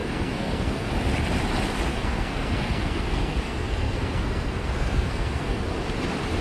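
Steady wash of surf with wind buffeting the microphone.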